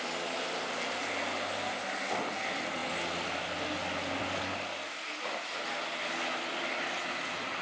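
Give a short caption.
Two big-rig diesel dump trucks launching from the line and accelerating hard down the drag strip. Their engines climb in pitch and drop back at each upshift, several times over.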